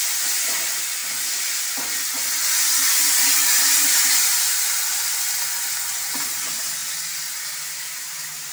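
Spice masala sizzling as it fries in hot oil in an aluminium kadhai, with a few clicks of a perforated metal spoon against the pan as it is stirred. The sizzle swells in the middle and fades toward the end.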